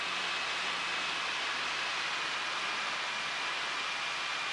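Cabin noise of a Cessna 150 in flight: its Continental O-200 four-cylinder engine and propeller running steadily, under a constant hiss of airflow over the cockpit.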